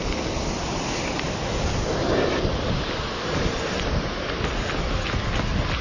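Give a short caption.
Wind buffeting the microphone over the wash of surf breaking on a rocky shoreline: a steady rushing noise with no pauses.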